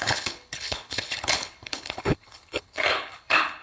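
Oracle cards being shuffled by hand, a quick run of card clicks for about the first second and a half, then a couple of soft swishes as a card is drawn and laid on the table.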